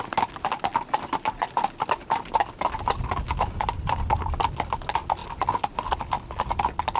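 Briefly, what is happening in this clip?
Horses' hooves clip-clopping on a paved road: many overlapping steps from a carriage pair and ridden horses.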